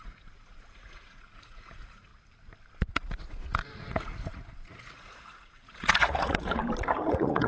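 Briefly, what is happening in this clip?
Lake water splashing and sloshing from someone wading and swimming, with scattered sharp knocks and splashes.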